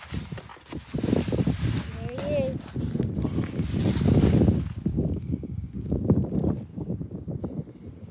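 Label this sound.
footsteps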